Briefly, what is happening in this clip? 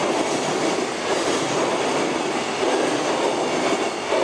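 Container wagons of a freight train passing at speed, a steady, loud run of steel wheels on the rails.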